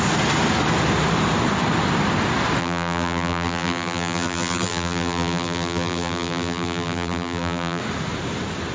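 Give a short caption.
Road traffic on a city street.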